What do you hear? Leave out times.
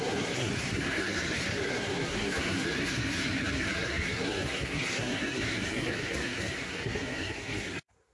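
Passenger train hauled by an electric locomotive passing close by, its PKP Intercity coaches rolling over the track. A rapid run of sharp clicks comes first.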